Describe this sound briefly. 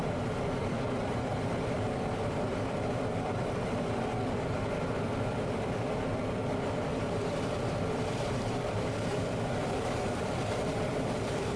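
John Deere combine harvesting corn, heard from inside the cab: engine and threshing machinery running at a steady, unbroken drone as the corn header takes in standing stalks.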